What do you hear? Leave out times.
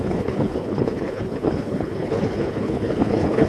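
Motorcycle engine running steadily at cruising speed on the move, with wind rushing over the microphone.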